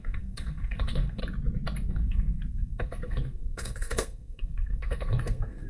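Typing on a computer keyboard: quick, irregular key clicks.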